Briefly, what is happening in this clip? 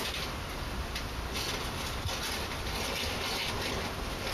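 Dwarf hamster scurrying on a wooden desk: faint, scattered scratches and light clicks of small claws.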